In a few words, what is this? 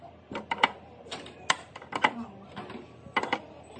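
plastic wrap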